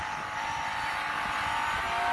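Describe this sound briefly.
Suzuki V6 off-road 4x4's engine running hard at high revs as it churns its mud tyres through deep snow.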